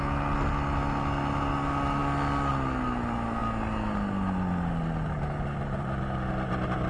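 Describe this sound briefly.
Powered parachute's Rotax 447 two-stroke twin engine and propeller running steadily, growing louder as the craft comes closer.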